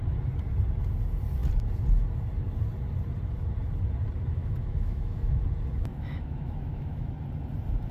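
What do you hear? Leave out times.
Steady low rumble of a moving car heard from inside the cabin: engine and tyre noise on the road.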